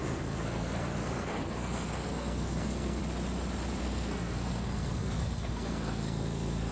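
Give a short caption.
1979 Harley-Davidson Ironhead Sportster's air-cooled 1000 cc V-twin running under way on the road, its note rising and falling with the throttle several times.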